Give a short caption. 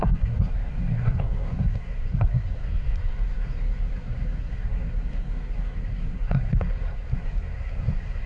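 Caterpillar 262D skid steer loader's diesel engine idling, a low rumble with a steady hum, broken by scattered knocks and clatters, with two busier clusters of them.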